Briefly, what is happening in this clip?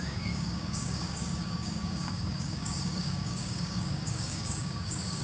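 Short, high-pitched chirps and squeaks in quick clusters, some falling in pitch, over a steady high insect drone.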